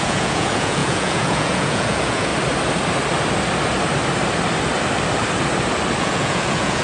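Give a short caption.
Small waterfall pouring into a rock pool, with the stream running over rocks below: a steady, unbroken rush of water.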